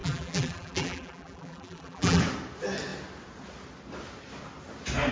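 Small ball shot at a mini basketball hoop, knocking against the backboard and bouncing on a concrete floor: a string of sharp knocks, the loudest a little under two and a half seconds in.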